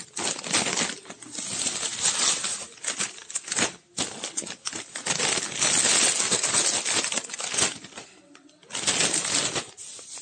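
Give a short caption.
Crinkly plastic snack packets and chocolate-bar wrappers rustling and crackling in irregular bursts as they are handled.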